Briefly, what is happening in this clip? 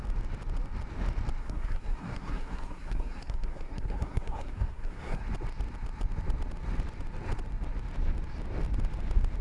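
Wind buffeting a bicycle-mounted camera's microphone at riding speed, a steady low rumble with tyre and road noise beneath it.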